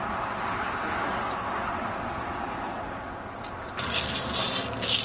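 Radio-frequency current arcing at a grounding clamp on a grounded distribution line, making a steady hiss; about four seconds in, sharp crackling starts.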